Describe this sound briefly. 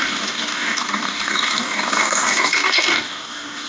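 Herbal apple cider vinegar rinse pouring in a thin stream into a plastic bottle.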